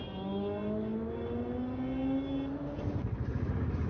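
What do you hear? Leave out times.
Motorcycle engine accelerating.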